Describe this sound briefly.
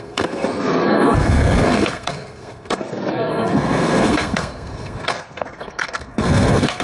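Skateboard on concrete at a skatepark: wheels rolling, with many sharp pops, clacks and landings as tricks are tried on a flat bar.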